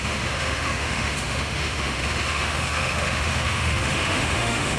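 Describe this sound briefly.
Engine of a small tracked crawler carrier running steadily as it drives up steel grating ramps onto a barge.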